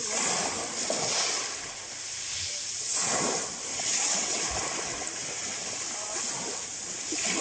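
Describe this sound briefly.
Small waves breaking and washing over a pebble shore.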